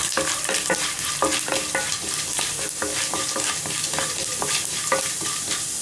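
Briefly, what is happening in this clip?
Mustard seeds, cumin, chana dal and urad dal sizzling in hot oil in a non-stick pan, a steady frying hiss with scattered sharp crackles.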